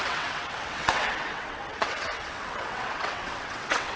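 Ice hockey skates scraping and carving on the ice, with sharp clacks of sticks and puck about a second in, at two seconds and near the end.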